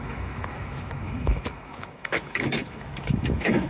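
A Jeep Wrangler's door being handled and opened: a single dull thump, then a run of light clicks and metallic rattles from the latch and hinges.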